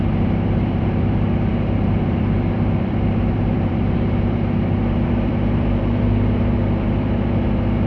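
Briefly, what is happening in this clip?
The UL Power aircraft engine and propeller of a Van's RV-7 running at reduced approach power, a steady drone heard inside the cockpit.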